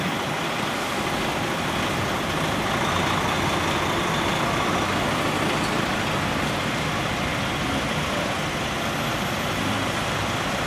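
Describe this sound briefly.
Heavy diesel lorry tractor units, a DAF and Volvos among them, running at low revs as they creep past in a slow queue: a steady, unbroken engine and traffic noise.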